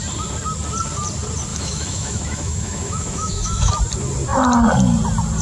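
A wild elephant gives one short, harsh call about four and a half seconds in, its pitch falling, over a steady low background noise and short, repeated bird chirps.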